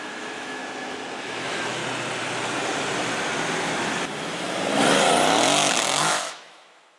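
Twin-turbocharged Mercedes C63 AMG Black Series V8 with a Capristo exhaust, loud as it drives off; about four and a half seconds in it revs harder with rising pitch, then the sound drops away quickly and fades out.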